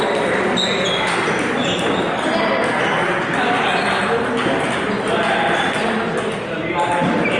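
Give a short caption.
Table tennis ball being hit back and forth, with many short sharp pings off the paddles and table, and voices talking in the background.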